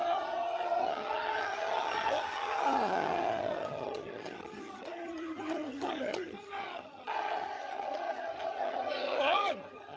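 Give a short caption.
Football crowd chanting and shouting, many voices at once.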